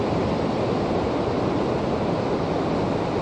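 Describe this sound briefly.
Distant ocean surf breaking over rocks below a cliff: a steady, unbroken wash of waves.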